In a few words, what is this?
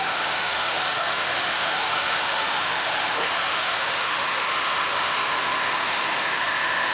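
combine harvester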